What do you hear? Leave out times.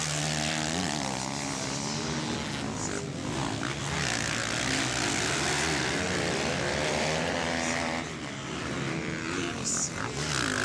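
450cc motocross bikes racing past, their engines revving up and down through throttle and gear changes, pitch rising and falling continuously.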